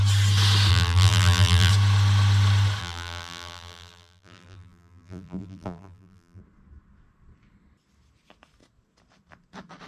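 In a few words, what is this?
workshop tools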